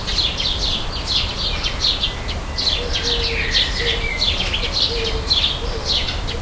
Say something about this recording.
Garden Sunny Day
German Garden Ambience recordet on a Zoom H1 on a sunny Day with birds. By studio.bayern
Garden, Birds, Ambience, Sunny, Germany